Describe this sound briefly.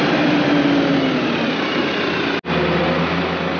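Tractor diesel engine running under way, its pitch rising and falling as the revs change.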